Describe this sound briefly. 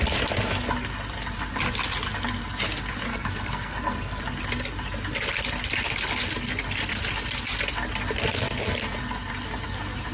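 Small sausages cooking in a little oil and water in a frying pan under a glass lid, giving a steady low sizzle and simmer. Scattered sharp clicks and knocks of kitchen handling stand out over it.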